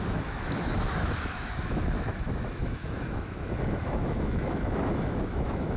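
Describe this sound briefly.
Loud wind buffeting the microphone: strong wind rumbling and gusting over it while cycling along a road.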